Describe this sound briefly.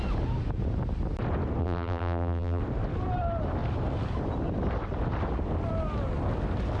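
Sea surf breaking and washing around people wading.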